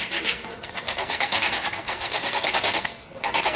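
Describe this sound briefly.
Fine 220-grit metal-working sandpaper rubbed by hand over a small shad-lure blank carved from a spoon handle. The quick back-and-forth scraping strokes come in runs with short pauses between them.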